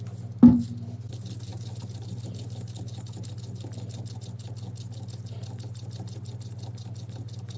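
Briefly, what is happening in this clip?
A screwdriver backs small screws out of an antique electric drill's metal housing, making fine scratchy ticks. Several sharp knocks come as the metal parts are handled and set down, over a low steady hum.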